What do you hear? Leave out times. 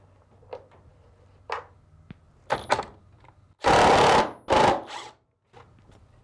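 Cordless power driver backing out the screws of a dryer's motor mounting clamps in short runs.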